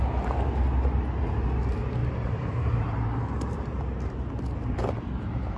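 A vehicle engine idling, a steady low hum, with a sharp click about four and a half seconds in.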